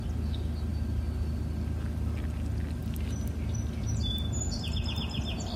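Water from a garden hose running steadily into the soil of a potted plant to soak it: a faint, even pour. A few short, high bird chirps come in past the middle.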